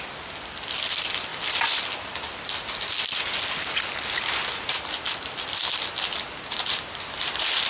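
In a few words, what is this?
plastic bag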